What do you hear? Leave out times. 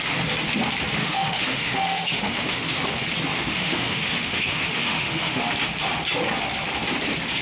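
Hailstorm: hailstones and rain falling and striking a paved courtyard floor and the objects around it, a dense, steady clatter of many small hits.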